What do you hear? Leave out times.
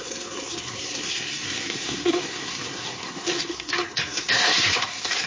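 Shellfish broth with fried Norway lobster shells poured from a pot through a metal strainer into a stainless steel pot: liquid pouring and splashing.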